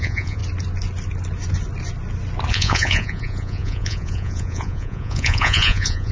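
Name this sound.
water splashing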